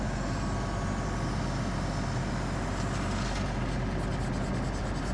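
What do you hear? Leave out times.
ASV RT-40 compact track loader's diesel engine running steadily, heard from inside the operator's cab, as the machine carries sand and tips its bucket.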